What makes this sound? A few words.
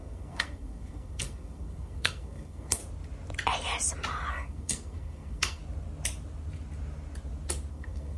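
slime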